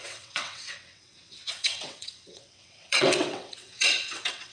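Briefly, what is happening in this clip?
Eating at a table: scattered clinks and scrapes of cutlery on dishes and chewing close to the microphone.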